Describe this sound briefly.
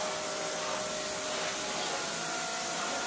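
Electric pressure washer running steadily, its motor humming under the hiss of the water jet as it rinses a motorcycle's wheels and fender.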